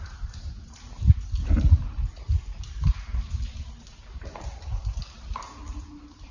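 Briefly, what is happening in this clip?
Bicycle riding through a long tunnel: irregular low knocking and rumbling from the tyres and frame on the trail surface.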